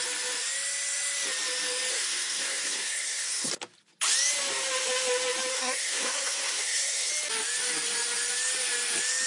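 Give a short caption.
Angle grinder with a sanding disc running and sanding a wooden board: a steady motor whine whose pitch dips and recovers again and again as the disc is worked over the wood.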